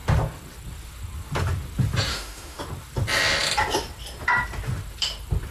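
Scattered light clicks and taps of kitchen utensils and spice containers being handled, with a short rustle about three seconds in and a quick run of sharp ticks near the end.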